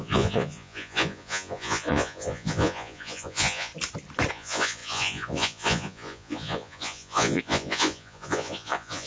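Orange halves pressed and twisted by hand on a plastic citrus reamer: faint, irregular wet squelching and scraping as the juice is squeezed out.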